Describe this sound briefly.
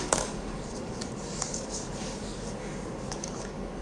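Steady low hum and hiss of background noise, with a few short faint clicks.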